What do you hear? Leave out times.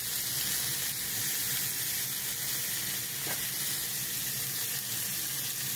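Bone-in beef rib pieces searing in hot oil in a frying pan: a steady sizzle with a few faint ticks scattered through.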